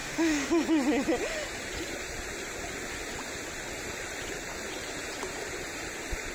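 Shallow river water flowing steadily, with a few short rising-and-falling calls from a person's voice in the first second and a half.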